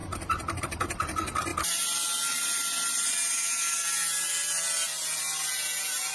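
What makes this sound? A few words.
angle grinder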